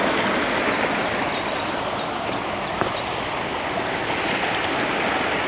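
Steady rush of water pouring through a canal lock overflow, with a run of short high chirps about half a second in.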